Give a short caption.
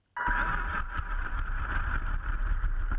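Vaterra Twin Hammers RC rock racer driving over dirt, heard from a camera mounted on the truck: a steady motor and drivetrain whine mixed with tyre and dirt noise.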